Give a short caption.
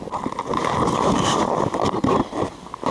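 Boots crunching and scraping on snow-covered ice.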